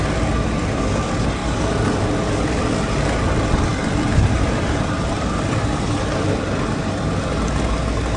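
Steady drone of the air blower that drives a ball-pit ball-shower machine, pulling plastic balls up its hose, with one short knock about four seconds in.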